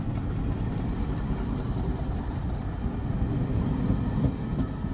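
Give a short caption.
Double-headed diesel locomotives, a Class 50 (English Electric 16-cylinder engine) leading a Class 33, running as the train approaches, a heavy steady rumble with low engine tones. A thin high whine rises slowly in pitch throughout.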